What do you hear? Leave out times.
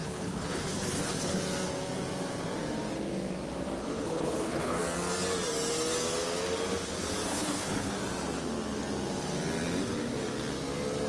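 Several racing motorcycle engines revving up and easing off in turn through the corners, their pitches rising and falling over one another.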